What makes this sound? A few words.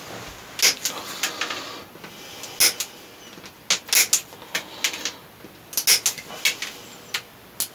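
pruning shears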